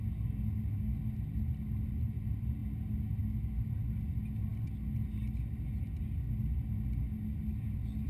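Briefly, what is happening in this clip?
Cabin noise inside a Boeing 777-200 airliner on its descent.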